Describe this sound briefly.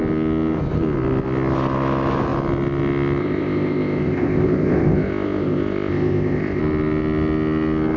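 Honda CG Titan 150's single-cylinder four-stroke engine accelerating at full throttle through the gears. Its pitch climbs steadily after each upshift.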